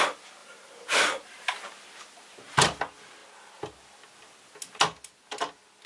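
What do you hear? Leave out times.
Plastic parts of a Vorwerk VR100 robot vacuum being taken apart by hand.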